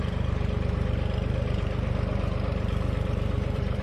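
Farm tractor's diesel engine running steadily with an even, rapid low throb.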